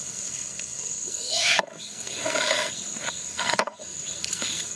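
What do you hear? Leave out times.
Steady high-pitched insect drone, with scattered knocks and taps of a machete slicing limes on a wooden board.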